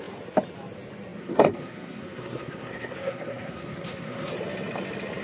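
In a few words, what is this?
frying oil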